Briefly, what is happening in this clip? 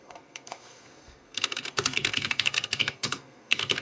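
Typing on a Vortex Pok3r 60% mechanical keyboard with Cherry MX Black linear switches. A few separate keystrokes come first.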